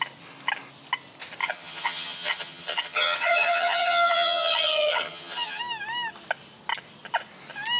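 A rooster crows once, a long call of about two seconds starting around two and a half seconds in, the loudest sound here. Around it come short beeps from the metal detector as the coil sweeps over an iron nail and a coin, and a wavering tone repeats a few times.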